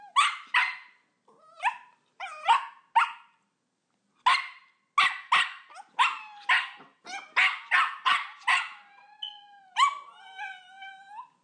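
A miniature pinscher barking in short, sharp barks, coming in clusters and in a fast run through the middle at about two a second, set off by cat sounds from a phone soundboard. A longer drawn-out, wavering cry comes near the end.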